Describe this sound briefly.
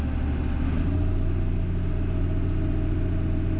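Tractor engine running steadily, heard from inside the cab as it creeps along at field speed.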